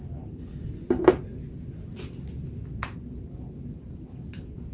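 A few light clicks and knocks from a hot glue gun and felt being handled on a wooden tabletop while a seam is glued down. The loudest is a double knock about a second in, over a low steady hum.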